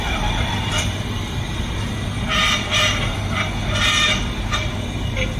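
R211T open-gangway subway train running along the track with a steady low rumble. A cluster of short, high squeals comes about halfway through.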